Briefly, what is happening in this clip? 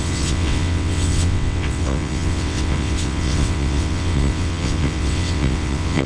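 An engine running steadily at idle with a low, even rumble, broken by a few sharp metal clicks and clanks.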